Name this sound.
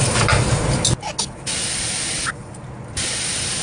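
kitchen knife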